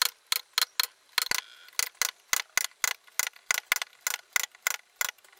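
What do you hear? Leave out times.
Hand-pushed bench chisel paring out a housing in beech.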